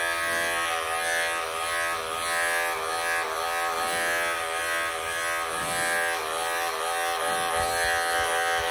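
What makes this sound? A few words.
pet clipper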